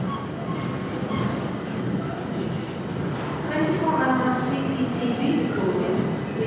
London, Stratford UK - Stratford, London Train Station - National Rail
Shotgun mic recording in Stratford Station, Freight Trains and Passenger Trains passing through the station. Very cold day.